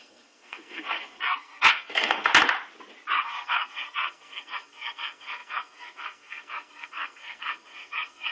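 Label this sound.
dog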